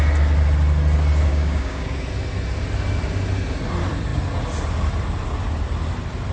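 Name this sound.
truck engine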